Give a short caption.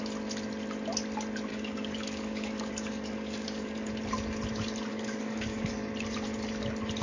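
Water swirling and trickling in a whirlpool over a steady low hum.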